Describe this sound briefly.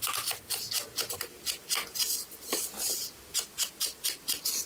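Wooden-handled foam ink blending tool dabbed on an ink pad and brushed over the edges of a small piece of paper.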